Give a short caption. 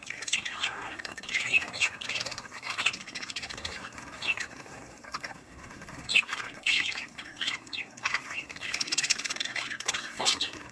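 A flock of budgerigars chattering continuously.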